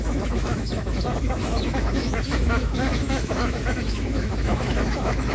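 A large flock of domestic ducks quacking, with many overlapping calls running together into a continuous chatter.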